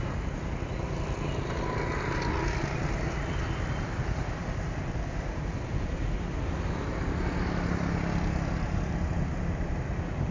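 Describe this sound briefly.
Road traffic: motor scooters and cars passing on a wide city street, a steady traffic hum.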